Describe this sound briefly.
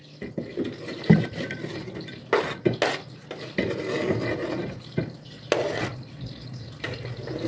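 Kitchen knife chopping zucchini on a plastic cutting board: a run of sharp, uneven knocks.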